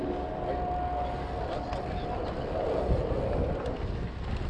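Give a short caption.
Wind buffeting a GoPro Hero 7's microphone as a mountain bike rolls over dry dirt, with tyre noise and a few sharp knocks from the trail.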